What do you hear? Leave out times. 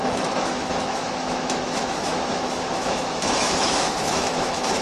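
Cabin noise of a Wright Eclipse single-deck bus on the move: engine and drivetrain running.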